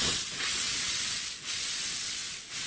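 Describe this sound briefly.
Steam locomotive.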